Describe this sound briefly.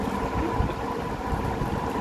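A steady mechanical hum with a thin high whine runs throughout, over soft irregular sounds of a hand mixing rice on a steel plate and chewing.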